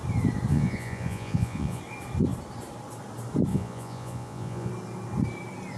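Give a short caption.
Wind buffeting the camera's microphone in uneven gusts.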